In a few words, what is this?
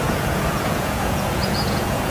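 outdoor ambience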